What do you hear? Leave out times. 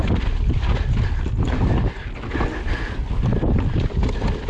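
Mountain bike descending a rough trail at speed: wind rushing over the microphone, with a constant rattle and frequent knocks from the bike and tyres hitting bumps.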